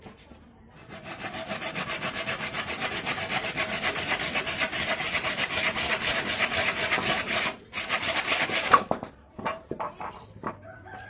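Hacksaw cutting through a wooden branch in rapid, even back-and-forth strokes, starting about a second in. The sawing stops briefly, finishes with a short last burst, then a few knocks and scrapes as the cut-off piece is handled.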